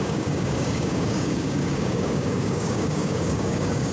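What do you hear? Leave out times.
Loaded railroad flatcars rolling past, steel wheels on rail with a steady clatter, and wheel flanges squealing at times on the curve.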